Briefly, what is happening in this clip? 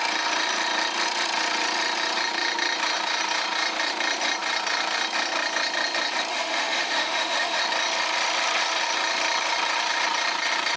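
Benchtop scroll saw switched on and cutting through a wooden board, the reciprocating blade's rapid even strokes and the motor running steadily.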